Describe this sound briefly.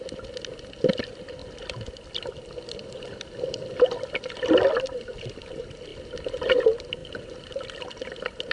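Sea water heard through a submerged camera: bubbling, sloshing water movement with many small clicks and knocks, and a steady muffled hum underneath.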